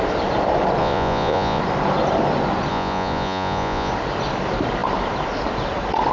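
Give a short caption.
Tennis racket strikes on the ball during a rally.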